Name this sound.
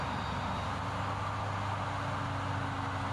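forage harvester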